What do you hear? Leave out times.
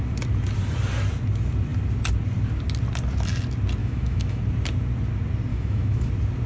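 A laptop LCD panel being handled: light clicks and taps as it is tipped out of its display frame and laid down on the keyboard.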